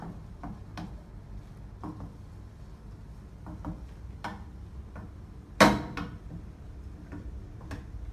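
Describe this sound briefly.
Wooden spatula stirring a thick curry in a pan, knocking against the pan's side in scattered light clicks.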